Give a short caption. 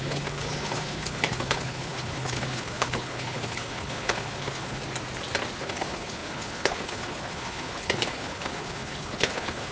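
Rain falling on rainforest foliage: a steady patter with frequent separate drops striking close by at irregular intervals.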